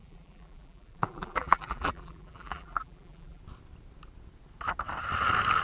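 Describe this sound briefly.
Cat eating a treat from a small saucer.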